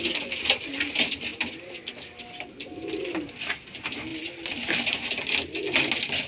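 Domestic fancy pigeons cooing over and over in low, rising-and-falling calls, with scattered short clicks among them.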